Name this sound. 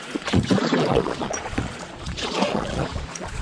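canoe paddle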